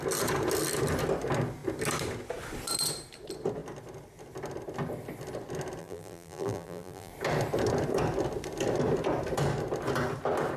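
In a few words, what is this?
ratchet wrench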